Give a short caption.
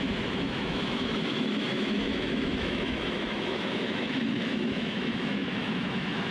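1927 steam locomotive No. 1136 'Pikku Jumbo' hauling its passenger carriages past at close range: a steady noise of escaping steam and wheels rolling on the rails as the train goes by.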